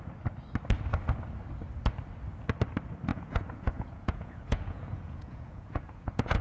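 Fireworks display: aerial shells bursting in a rapid, irregular string of sharp bangs over a steady low rumble, with a quick cluster of bangs near the end.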